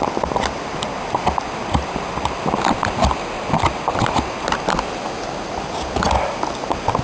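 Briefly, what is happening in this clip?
Foil-lined Mountain House freeze-dried meal pouch crinkling and rustling as it is handled and opened, a run of irregular sharp crackles.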